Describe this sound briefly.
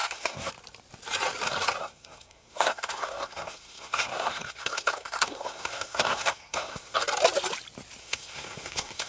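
Crunching and scraping of ice and slush at an ice-fishing hole, as a hand ice auger's blades work in the hole and ice is broken away from its rim to widen it, with irregular crunches and sharp clicks.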